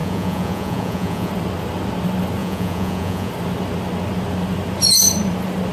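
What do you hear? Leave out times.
Steady low hum of room noise.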